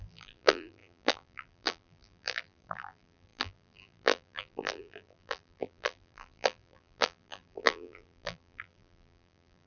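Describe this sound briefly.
Close-miked chewing of sea grapes and flying fish roe (tobiko).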